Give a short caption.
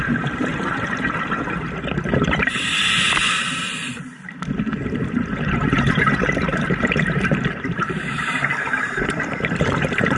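Scuba diver breathing underwater through a regulator.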